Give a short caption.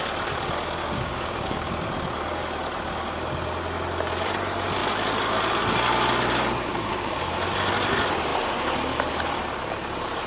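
A four-wheel-drive vehicle's engine running under a low, steady hum as it crawls over loose rock and gravel, heard from inside the vehicle, with the crunch and rumble of tyres on stones. Occasional sharp knocks come from the wheels and suspension striking rocks.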